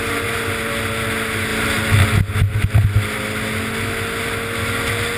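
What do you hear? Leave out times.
Yamaha snowmobile engine running hard, heard from the rider's helmet, its pitch sinking and climbing again several times as the throttle is eased off and reopened.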